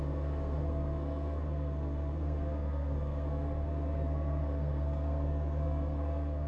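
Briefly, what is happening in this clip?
Bobcat E42 mini excavator's diesel engine running steadily under digging load, a low drone with a steady whine over it, heard from inside the operator's cab.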